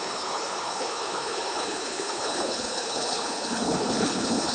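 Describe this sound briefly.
Jet noise from an F-22 Raptor's twin Pratt & Whitney F119 turbofans, with the afterburners lit, as the fighter manoeuvres overhead.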